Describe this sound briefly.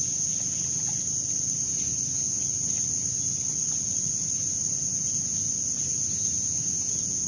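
A steady, unbroken high-pitched insect drone over a low, even rumble, with a few faint clicks.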